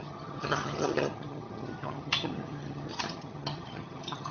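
A person eating: a short, soft sip from a small bowl of thin sour raw-mango chutney about a second in, then quiet chewing with a few faint clicks of the mouth.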